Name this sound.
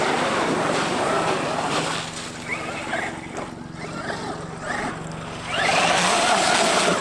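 RC truck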